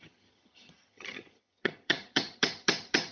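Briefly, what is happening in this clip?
Wooden mallet tapping wooden lattice bars down into their crossing joints during a dry assembly of a lattice window.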